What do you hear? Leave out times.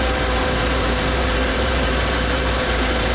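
Oberg oil filter and scrap metal shear baler running with a steady low hum and a couple of steady tones.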